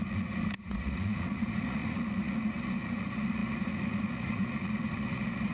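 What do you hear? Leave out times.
Zlin aerobatic plane's piston engine and propeller droning steadily, heard from inside the cockpit.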